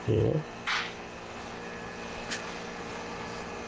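Steady hum of commercial bakery equipment, with a few faint steady tones in it. A short soft rustle comes about half a second in, as the linen couche on the tray is handled.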